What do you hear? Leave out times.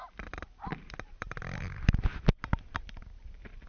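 Team of sled dogs yelping and howling in many short, high calls, eager to run while the sled is held on its brake.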